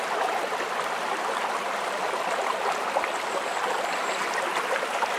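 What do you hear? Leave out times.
Shallow woodland stream running over rocks and small rocky steps, a steady, even rush of water.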